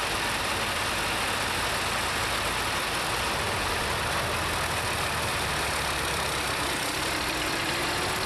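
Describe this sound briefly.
Several antique farm tractor engines running as the tractors drive past one after another.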